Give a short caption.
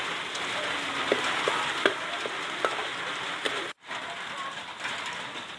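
A minced prahok and chili mixture frying in oil in a metal wok: a steady crackling sizzle.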